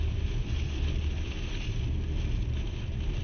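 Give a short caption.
Moving passenger train: a steady deep rumble of wheels running on the rails with a rushing hiss, and a few brief louder knocks.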